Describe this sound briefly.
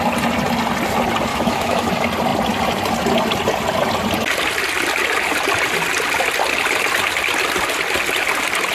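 Shallow rocky stream running and trickling over stones.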